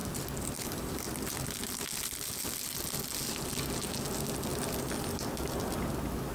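Crisp panko crust of a deep-fried minced-meat cutlet (menchi katsu) crackling and crunching as it is torn apart by hand, the crackles thickest about one to three seconds in.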